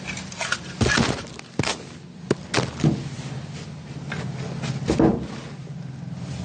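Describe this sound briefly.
Cement plaster being scraped and cut into a groove with a mason's hand tool drawn along a wooden straightedge.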